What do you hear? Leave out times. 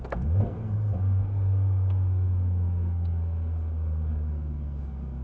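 Toyota GR86's flat-four engine heard inside the cabin during a rev-matched downshift.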